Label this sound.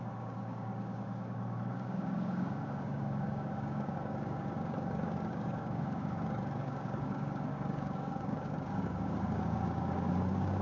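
airplane engine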